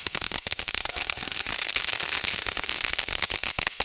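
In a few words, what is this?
firework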